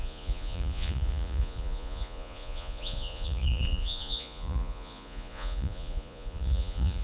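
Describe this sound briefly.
Outdoor sound.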